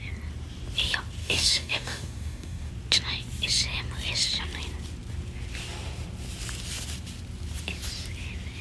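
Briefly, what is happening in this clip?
A person whispering in several short phrases with pauses between them, over a steady low hum.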